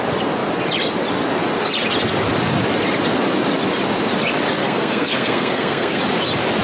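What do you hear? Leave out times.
Steady wind noise rushing through the garden, with frequent short, high chirps and calls from small birds scattered over it.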